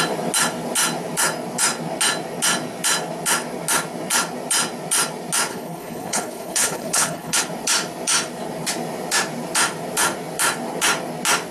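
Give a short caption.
A firebrick forge burning with a steady rushing noise.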